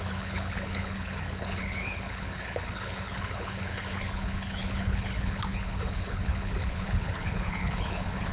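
Steady rush of running water at a canal, with a few faint bird chirps and a single sharp tick about halfway. An uneven low rumble grows from about halfway.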